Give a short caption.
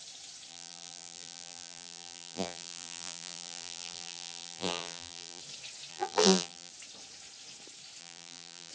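Hot oil sizzling steadily in an aluminium kadai as potato pieces, onion and dried red chillies fry.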